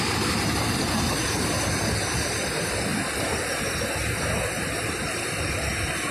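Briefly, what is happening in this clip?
Natural waterfall: water rushing and splashing steadily over low rock ledges into a pool, a constant full roar of white water.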